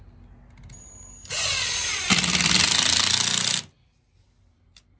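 Ryobi cordless impact driver driving a screw through an OSB board. The motor spins up about a second in, the rapid hammering of the impacts starts shortly after as the screw bites, and it stops suddenly once the screw is set.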